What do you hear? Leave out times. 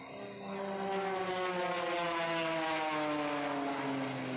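A propeller-driven aerobatic airplane flies past.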